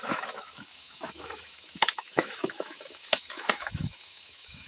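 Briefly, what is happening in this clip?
Leaves and twigs crackling and rustling as someone pushes through forest undergrowth on foot, with a few dull thuds of steps on the ground, over a steady high hiss.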